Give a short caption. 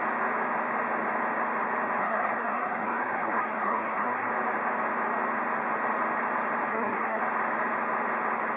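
Rosenbauer Panther airport crash tender's diesel engine idling with a steady, unchanging drone and hum.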